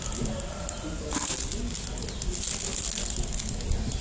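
Soft crinkling of a plastic wrapper as fingers peel it from a small ball of bread fishing bait, strongest about one and a half seconds in and again near the three-second mark. A bird coos faintly in the background.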